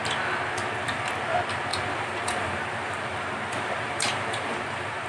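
Eating sounds: irregular small wet clicks and smacks of chewing and of fingers picking at rice and food, over a steady background noise, with one sharper click about four seconds in.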